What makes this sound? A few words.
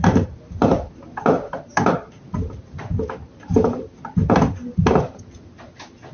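panel cover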